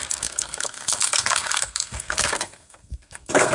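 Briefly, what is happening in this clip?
Crinkling plastic packaging and quick clicks of hard plastic as a small toy gun accessory is worked free by hand.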